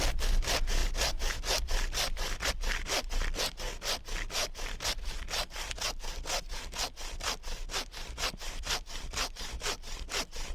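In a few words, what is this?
bow saw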